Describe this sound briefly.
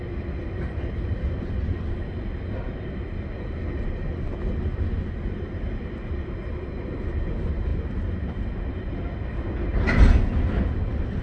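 Container wagons of a long freight train rolling past at steady speed: a continuous rumble with wheel clickety-clack on the rails.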